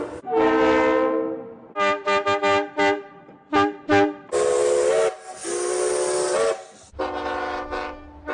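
A string of train horn and whistle blasts: a long blast, a quick run of short toots, then two long whistle blasts over a hiss of escaping steam from a small steam locomotive, and two more blasts over a low rumble. The sound falls away to a quiet hum near the end.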